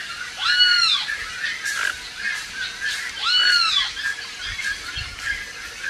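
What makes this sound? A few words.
animal call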